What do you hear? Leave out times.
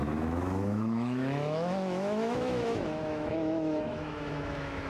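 Supercar engines, a Lamborghini Huracán Performante's V10 among them, accelerating hard away one after another. The pitch climbs and drops back at each upshift, over and over.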